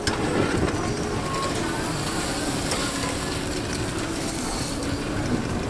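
Eel pieces grilling over a flaring fire on a street-stall grill: a steady rush of flame and sizzling fat. A couple of sharp metal clicks from the tongs come near the start.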